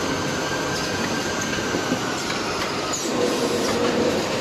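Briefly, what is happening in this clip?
Full-auto tissue roll packing machine running: a steady mechanical clatter with scattered sharp clicks.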